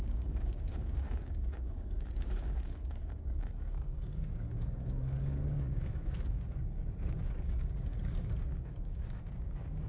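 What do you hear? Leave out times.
Inside the cab of a 2021 Toyota Hilux driving over a rough dirt road, heard from under the dashboard: a steady low road rumble with many light knocks and rattles from the steering column. The knocking is a recurring steering-column noise on the 2021 Hilux, put down to play in the steering.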